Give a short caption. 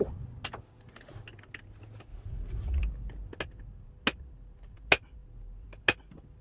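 Small steel parts and hand tools clinking and tapping as leaf-spring mounting plates, bolts and poly-bush parts are handled and fitted by hand: irregular sharp metallic clicks.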